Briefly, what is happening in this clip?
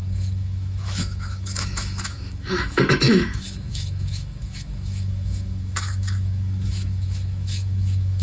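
Flat paintbrush scratching back and forth across a tile coaster in many short strokes, laying on a base coat of pastel acrylic paint, over a steady low hum.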